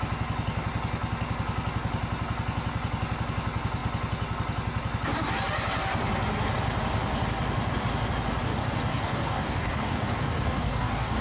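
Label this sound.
tractor engine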